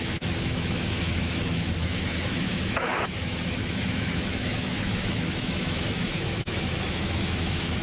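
Piper single-engine light aircraft's piston engine and propeller running steadily at power, heard from inside the cockpit as the plane climbs out after takeoff. The sound cuts out for an instant twice near the start and once later, with a short swish midway.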